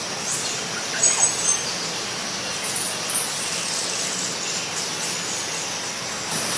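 Outdoor bird ambience: a steady background hiss with a few short, very high bird chirps about one and a half seconds in and again near the end.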